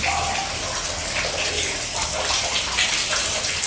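Steady splashing of running water.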